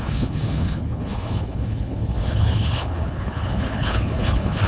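Graphite pencil scratching on drawing paper in a series of short, repeated strokes as a line is thickened.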